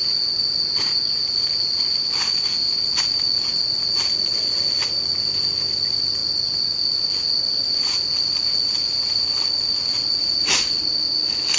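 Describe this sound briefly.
Steady, high-pitched drone of insects in the forest, with scattered crackles and snaps of footsteps through dry leaf litter and brush.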